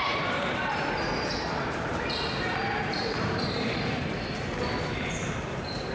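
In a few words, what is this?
basketball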